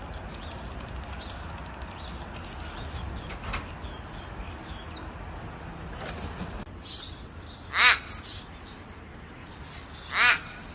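Australian raven cawing: three loud, drawn-out caws about two seconds apart in the second half, over faint high chirping of small birds throughout.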